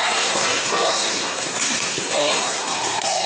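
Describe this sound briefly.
A basketball bouncing on the court during play, with several sharp thuds.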